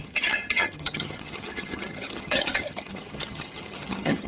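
Metal ladle clinking and scraping against a stainless-steel sauté pan while stirring jute-leaf soup: a quick run of clinks in the first second, then scattered single clinks.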